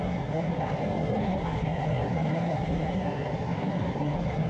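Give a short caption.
Freight train passing at speed.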